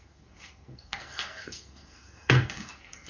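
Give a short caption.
Fingers pressing and mixing cooked rice on a stainless steel plate.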